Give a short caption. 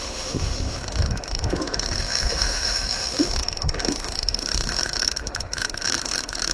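A fishing reel ticking rapidly under the pull of a hooked fish, with wind buffeting the microphone.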